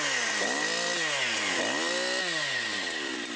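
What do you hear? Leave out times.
A two-stroke chainsaw engine running at high revs.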